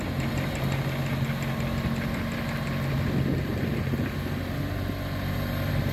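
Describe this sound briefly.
Caterpillar D6N LGP crawler dozer's diesel engine running steadily while the stationary machine raises, tilts and lowers its blade on its hydraulics.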